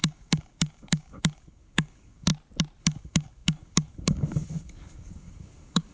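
Hammer driving short large-headed nails (20 by 3 mm) into a wooden fence post through the laminate edge of a paddock label: quick, even taps about three a second. The taps pause for about a second and a half midway, then resume.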